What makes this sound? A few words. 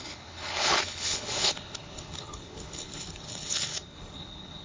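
footsteps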